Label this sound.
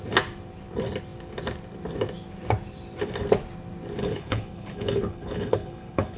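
u-joint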